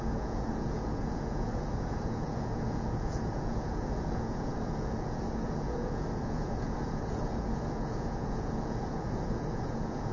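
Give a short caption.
Steady airliner cabin noise while the plane taxis after landing: a low rumble from engines and wheels, with a constant low hum running under it.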